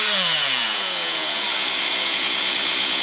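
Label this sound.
chainsaw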